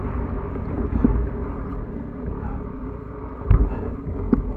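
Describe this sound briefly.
KTM EXC enduro dirt bike's engine running as it is ridden along a rough dirt trail, the throttle opening and closing so the sound swells and drops, with frequent knocks and rattles from the bumps. It begins after a brief silence.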